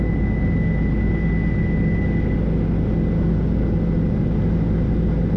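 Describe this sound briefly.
Helicopter in cruise flight: a steady, loud drone of engine and rotors, with a thin high whine running over it.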